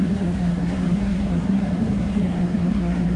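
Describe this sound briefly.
Inside a Long Island Rail Road electric commuter train running at speed.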